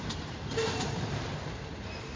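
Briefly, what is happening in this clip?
Double-stack intermodal freight train rolling past close by: a steady rumble of steel wheels on rail, broken by occasional clanks from the well cars and faint brief wheel squeals.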